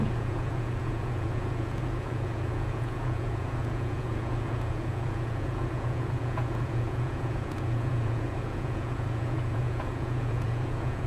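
Steady low background hum with no speech, with a couple of faint ticks.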